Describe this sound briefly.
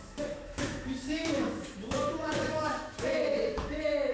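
Punches and kicks landing in Muay Thai sparring.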